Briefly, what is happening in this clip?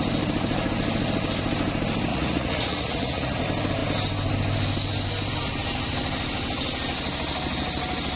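Homemade circular sawmill running steadily, its engine and spinning blade going without pause.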